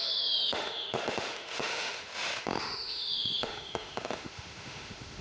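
Fireworks going off: whistles that slide down in pitch, mixed with a string of sharp bangs and crackles, thinning out near the end.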